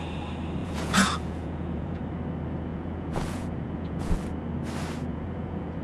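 Steady low drone of an airliner cabin in flight, with a few brief soft rustles and a light knock about four seconds in.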